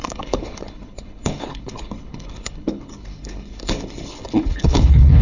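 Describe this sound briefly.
Razor blade slitting the packing tape on a cardboard parcel: faint scattered crackles of tape and card with a couple of sharper ticks.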